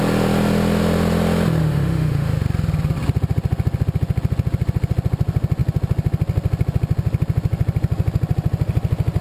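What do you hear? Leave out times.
Honda SH300 scooter's single-cylinder four-stroke engine running through an Arrow Reflex 2 aftermarket exhaust.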